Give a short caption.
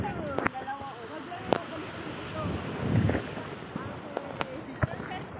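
Outdoor beach ambience: a steady wash of wind and surf noise, with distant voices and scattered sharp clicks at irregular moments.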